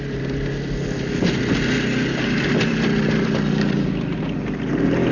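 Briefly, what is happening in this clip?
Motorcycle-and-sidecar engine revving as it pulls away, its pitch rising and falling.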